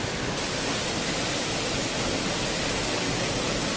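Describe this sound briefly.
Very loud, steady rush of a waterfall pouring down a rock face into its pool, the flow heavy with rain.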